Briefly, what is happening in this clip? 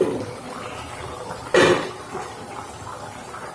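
A metal ladle clinks against an aluminium cooking pot several times.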